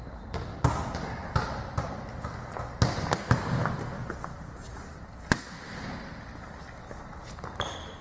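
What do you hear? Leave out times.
Volleyball serves in a large gym: sharp slaps of a hand striking the ball and the ball hitting the court floor, repeated many times at irregular intervals.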